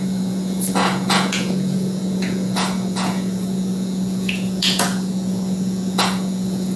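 Small plastic toy parts clicking as they are pressed and snapped together by hand, in about nine sharp, irregular clicks, over a steady low hum.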